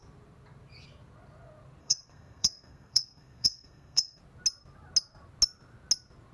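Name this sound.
lovebird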